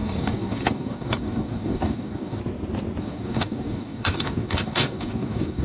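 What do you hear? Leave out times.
Small Phillips screwdriver turning screws into a laptop's plastic bottom panel: faint scattered ticks and clicks of the tip in the screw heads.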